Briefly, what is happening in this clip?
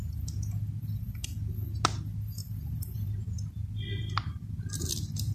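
Small anchovies being cleaned by hand with a knife: scattered soft clicks and scrapes of the blade on the fish.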